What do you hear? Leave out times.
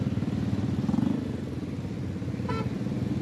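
A small motor-vehicle engine running close by, a steady, rapid low chugging that swells slightly now and then, amid busy night-street traffic.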